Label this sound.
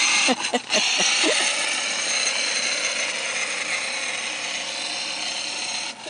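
ride-on toy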